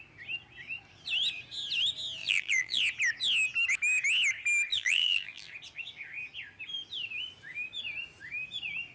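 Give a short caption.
Many small songbirds chirping and twittering continuously.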